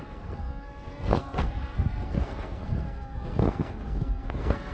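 Quadcopter drone's propellers buzzing steadily in a pitched whine, under low wind rumble on the microphone, with scattered short knocks.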